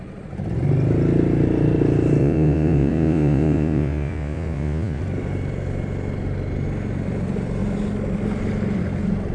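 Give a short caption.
Outboard motor on a small inflatable boat running under way.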